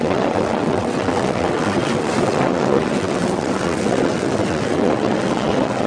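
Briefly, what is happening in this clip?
Tour boat under way: its engine running at a steady hum, with water rushing past the hull and wind buffeting the microphone.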